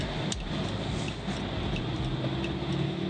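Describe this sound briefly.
Chrysler 300C's 5.7-litre Hemi V8 running on its first test after an intake manifold gasket replacement.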